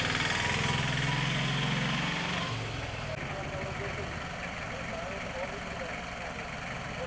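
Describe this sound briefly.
Toyota SUV's engine idling steadily close by, with people talking over it.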